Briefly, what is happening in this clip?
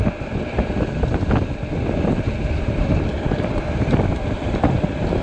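Wind buffeting the microphone of a handlebar-mounted camera on an electric scooter at about 30 mph, a heavy steady rumble with road noise underneath. The scooter eases off speed during it.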